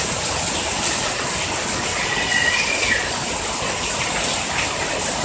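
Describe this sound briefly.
Steady rain falling on a garden: an even hiss with scattered patter of drops.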